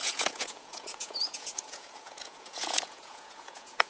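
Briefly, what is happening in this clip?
Hand-tool work on dry earth.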